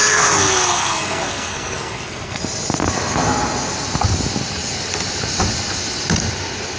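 Electric hand drill whining as it finishes a hole through a steel window frame into a sandwich wall panel, its pitch falling as it spins down in the first second or so. Then a long-handled lever rivet gun clicks several times while setting blind rivets in the frame, with the sharpest click near the end.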